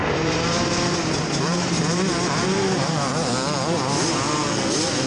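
Several vintage motocross bikes, a Yamaha YZ465 two-stroke among them, idling and blipping their throttles on the start line before the race, the engine notes rising and falling in quick overlapping revs.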